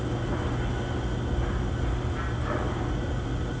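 A steady low hum with a faint hiss: background room noise, with no distinct events.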